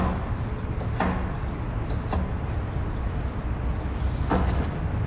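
Steady low hum with a few sharp clicks at uneven intervals.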